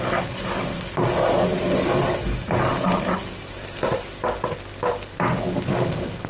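Chopped onion and garlic sizzling in a hot cast-iron frying pan. A spatula scrapes and taps several times against the pan and the chopping board as the onion is pushed in and stirred.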